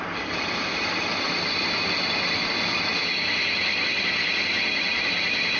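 Lathe cutting tool boring the inside of a spinning steel bush: a loud, steady, high-pitched screeching ring over the running noise of the machine. It grows louder about half a second in and again around halfway, then cuts off sharply near the end.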